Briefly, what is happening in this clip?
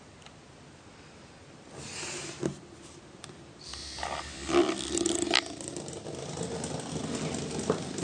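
Small battery-powered toy bots running on carpet.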